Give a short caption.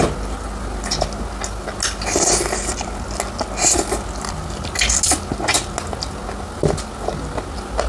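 A person eating curry and rice close to the microphone: irregular sharp bites, chewing and wet mouth clicks.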